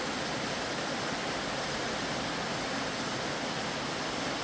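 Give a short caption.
Heavy rain falling steadily on a corrugated metal roof and the yard around it: an even, unbroken rush of noise.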